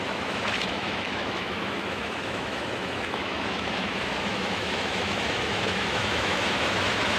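Turbulent water rushing and churning steadily, growing gradually louder toward the end.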